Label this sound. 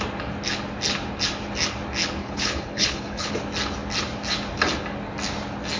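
scraping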